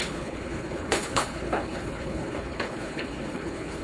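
About six short clinks and knocks of a plate and utensils being handled on a steel kitchen counter, the loudest two close together a little after one second, over a steady kitchen hum.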